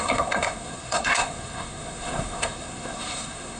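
Allen key clicking against the steel bolts of a bike stem's faceplate as they are loosened: small sharp clicks in quick clusters during the first second and a half, then one more a little over halfway through.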